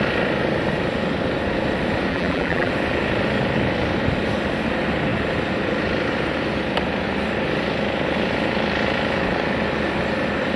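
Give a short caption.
Airbus A321-231's two IAE V2500 turbofan engines, heard from the ground as the jet climbs away after takeoff: a steady, even rumble with faint steady tones in it.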